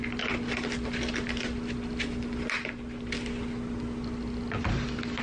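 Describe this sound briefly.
A plastic measuring spoon clinking against a glass measuring cup.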